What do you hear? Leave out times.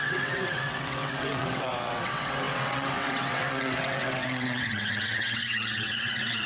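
Holden VS Calais engine held at high revs during a burnout, with the rear tyres spinning and squealing against the pavement.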